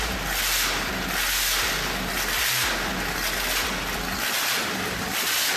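Coates spherical-rotary-valve V8 engine running on a test stand, a loud dense noise that surges about twice a second.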